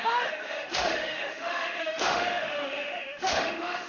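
A crowd of mourners chanting a noha together, with loud unison chest-beating (matam) strikes, one about every second and a quarter, three in all.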